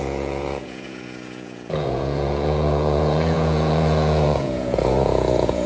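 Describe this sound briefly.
Shopping-cart go-kart's rear-mounted engine running under way, its pitch rising and falling again and again as the throttle is worked.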